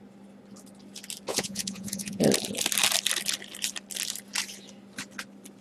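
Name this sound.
foil wrapper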